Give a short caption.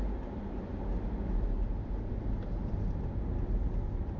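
Steady road and running noise inside the cabin of an 11th-generation Honda Civic e:HEV as it drives, heaviest in the low end.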